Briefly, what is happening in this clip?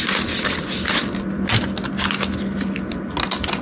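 US paper banknotes being counted by hand: irregular rustling and flicking of the bills, over a steady low hum.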